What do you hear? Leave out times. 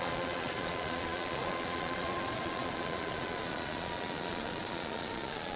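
Electric motor and 5045 bullnose propeller of a Theory W FPV flying wing in flight, heard from its onboard camera.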